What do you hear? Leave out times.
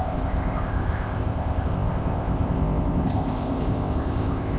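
Steady rumble of vehicles.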